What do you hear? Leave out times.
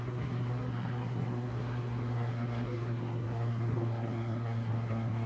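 Low, steady engine drone of a passing container ship, with wind noise on the microphone.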